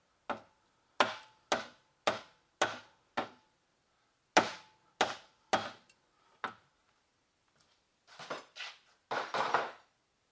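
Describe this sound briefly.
A hammer striking metal.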